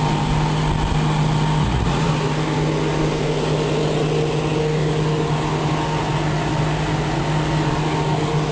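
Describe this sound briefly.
Small 12-watt two-speed 12-volt DC fan, about six inches across, running on a homemade cooler air conditioner: a steady motor hum with air rush.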